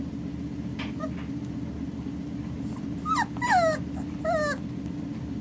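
Ausky puppies whimpering and yipping as they play-fight: a few short cries that fall in pitch, clustered a little past the middle, over a steady low hum.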